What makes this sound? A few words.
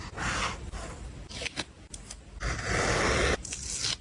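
paper handling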